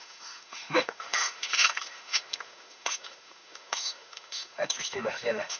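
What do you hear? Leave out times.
Utensils clinking against metal dishes during a meal: a run of sharp, irregular clinks.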